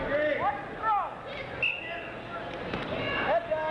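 Spectators and coaches shouting short calls across a reverberant school gym at a wrestling bout, with a couple of sharp thumps about two and three seconds in, as the wrestlers go down to the mat.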